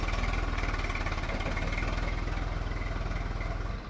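Swaraj 744 FE tractor's three-cylinder diesel engine running steadily close by with a fast low throb, dropping slightly in level near the end.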